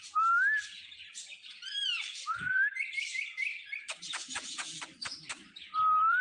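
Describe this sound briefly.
Indian ringneck parakeet calling: a long run of rising whistles and chirps.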